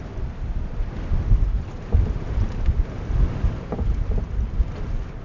Changhua, Taiwan - waves
Strong winds, Sound waves, Zoom H6 MS
Changhua County, Fangyuan Township, 永興海埔地海堤, 9 March 2014